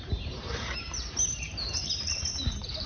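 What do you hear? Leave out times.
Small birds chirping and calling over a steady background of outdoor noise.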